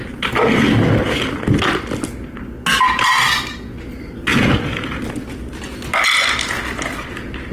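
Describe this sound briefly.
Several dogs barking in short bursts, excited at feeding time, with the clatter of dry kibble being scooped and poured into food bowls.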